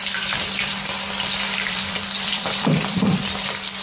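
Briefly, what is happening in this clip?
Garlic, shallots and chilies sizzling steadily in hot oil in a steel wok, stirred with a perforated metal spatula.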